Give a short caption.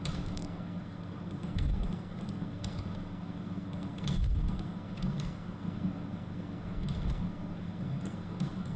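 Scattered clicks of a computer mouse and keyboard over a steady low hum, with a few soft low thumps.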